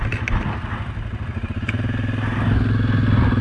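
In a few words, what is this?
ATV engine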